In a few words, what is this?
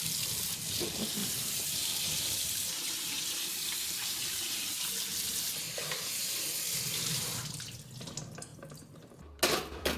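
water tap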